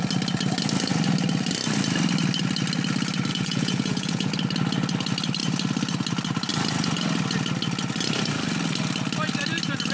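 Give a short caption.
Desert Aircraft DA150 twin-cylinder two-stroke gasoline engine of a large-scale Gee Bee R2 model plane running steadily.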